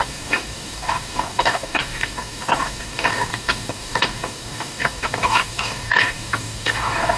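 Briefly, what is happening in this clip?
Irregular small clicks and rustling from a wire and plastic interior trim being handled as the wire is fed back into place.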